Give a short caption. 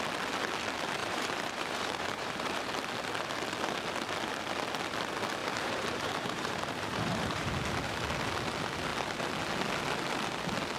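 Heavy rain falling, a steady hiss.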